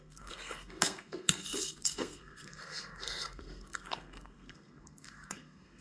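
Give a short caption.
Close-up eating sounds: chewing and crunching bites of a noodle-filled egg roll and spicy noodles, with a metal spoon clinking and scraping on a steel plate in many irregular sharp clicks.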